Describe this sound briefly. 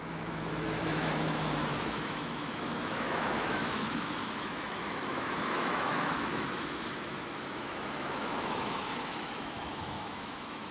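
Road traffic passing close by: several vehicles go past one after another, each a swelling rush of tyre and engine noise.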